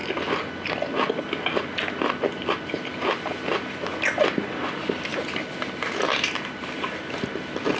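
Biting and chewing beef rib meat off the bone: a steady string of irregular, crisp mouth clicks and crunches.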